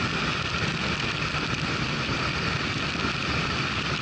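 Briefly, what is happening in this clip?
Motorcycle running at road speed, its engine noise under a steady rush of wind on the onboard camera microphone.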